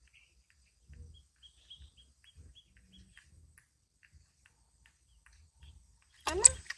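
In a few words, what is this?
bird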